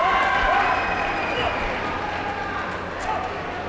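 Crowd murmur and faint, distant voices, slowly dying away.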